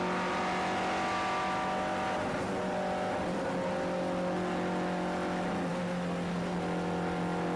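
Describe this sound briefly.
SAAB 900 race car's turbocharged four-cylinder engine pulling hard, heard from inside the cabin.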